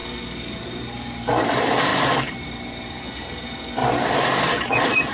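Industrial sewing machine stitching a T-shirt sleeve seam in short runs: three bursts of sewing, about one and a half seconds in, about four seconds in and just before the end, with a steady hum from the machine between them.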